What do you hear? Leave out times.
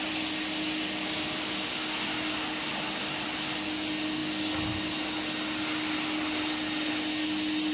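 Drum-type wet-and-dry vacuum cleaner running steadily, its hose and floor nozzle drawn over carpet tiles.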